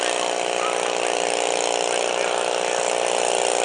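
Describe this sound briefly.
Stock altered garden pulling tractor's engine running steadily under load as it drags the weighted pulling sled, growing slightly louder as it comes closer.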